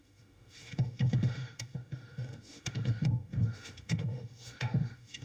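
Irregular plastic-and-metal clicks and clunks from a Triton plunge router's depth-adjustment knob and mechanism being turned and handled by hand, two or three a second.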